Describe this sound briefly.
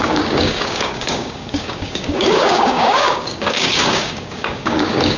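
Irregular clicks, knocks and scraping of small objects being handled on a work table.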